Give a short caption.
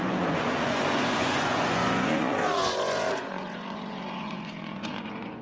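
Dodge Scat Pack's 392 HEMI V8, with gutted catalytic converters and a mid-muffler delete, driving past at speed.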